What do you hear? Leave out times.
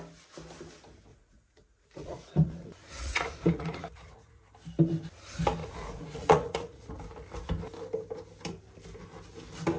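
Hands handling and fitting plastic sink drain pipes and fittings: scattered clicks, knocks and rubbing of plastic.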